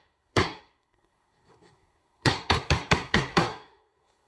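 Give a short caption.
Sharp knocks.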